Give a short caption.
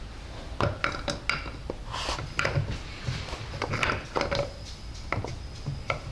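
Scattered metal clinks and light scrapes as a tractor engine's steel connecting rod is handled and worked into the small end of a piston on a workbench.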